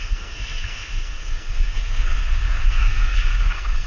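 Wind buffeting the microphone of a moving action camera as a low, uneven rumble, with the steady hiss of skis sliding over snow.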